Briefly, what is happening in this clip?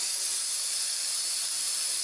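Prefilled syringe filling machine running: a steady high hiss with regular mechanical clicking and clunking from its indexing mechanism.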